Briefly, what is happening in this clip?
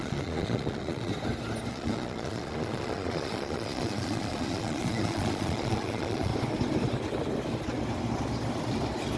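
Massey Ferguson 300 combine harvesters running in the crop: a steady mechanical din of engine and threshing machinery.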